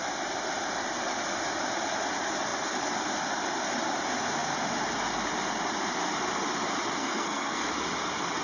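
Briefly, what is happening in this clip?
Water cascading over a concrete ledge into a small concrete-lined stream channel.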